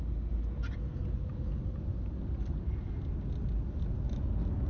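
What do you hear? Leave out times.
Steady low rumble of a motor vehicle on the move, with faint engine tones drifting up and down in pitch and a few light clicks and rattles.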